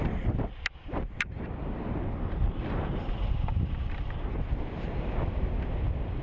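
Wind buffeting a GoPro's microphone on a downhill mountain bike ride, a loud, steady low rumble. Two sharp clicks sound about half a second in.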